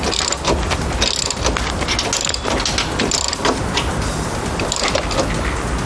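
Ratchet wrench with a 22 mm socket tightening a motorcycle's rear axle nut, its pawl clicking in short runs on each back stroke, roughly once a second. The clicking stops about three and a half seconds in.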